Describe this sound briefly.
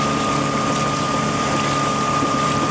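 Sailboat's inboard engine running steadily under way, a constant drone with a thin high whine, over water rushing along the hull.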